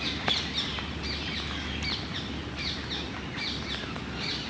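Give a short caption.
Small birds chirping continually, many quick high chirps overlapping.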